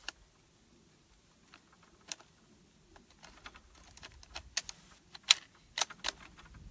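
Sharp clicks and light metallic rattles of a Thompson/Center Compass bolt-action rifle being readied at the bench: the bolt and magazine being worked. The loudest click comes about five and a half seconds in, with a quick run of clicks just after.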